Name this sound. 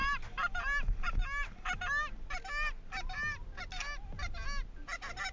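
goose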